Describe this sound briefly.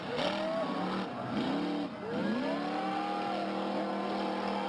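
Monster truck engine revving, its pitch dropping and climbing again several times.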